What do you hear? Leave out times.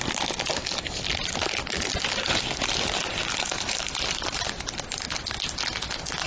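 Plastic-foil wrapper of a baseball card pack being torn open and crinkled by hand as the cards are pulled out.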